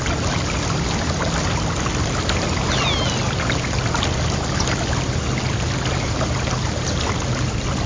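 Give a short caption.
River water flowing steadily, with a low, even rumble underneath.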